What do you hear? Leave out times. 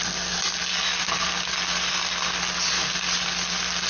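Slices of bread frying in a hot pan, sizzling and crackling.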